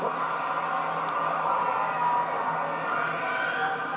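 An audience laughing and reacting as a steady wash of crowd noise, heard from a television speaker.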